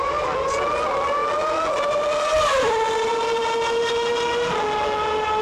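Formula 1 car's 2.4-litre V8 engine screaming at high revs, its pitch climbing as the car accelerates, then dropping sharply about three seconds in and stepping down again near the end.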